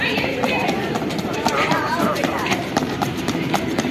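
Quick, irregular footfalls of training shoes slapping on brick pavers as an athlete runs and bounds against a resistance band held by a partner, with voices over them.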